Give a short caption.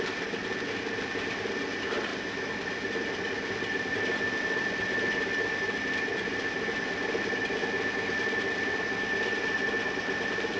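Homemade sand muller running, its steel pan turning under a crushing roller and scraper blade as it grinds lumps of used foundry sand dry, with a steady high whine.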